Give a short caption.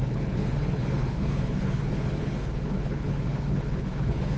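A steady, low mechanical hum.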